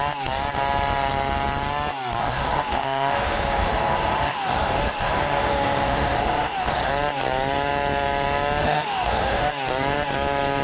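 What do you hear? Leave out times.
Stihl 070 two-stroke chainsaw ripping a log lengthwise into boards at high revs. Its engine pitch repeatedly sags and recovers as the chain bites into the wood.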